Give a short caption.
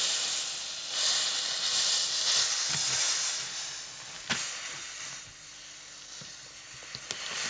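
Red-hot knife blade sizzling as it cuts into a pomegranate, the fruit's juice boiling off against the hot steel.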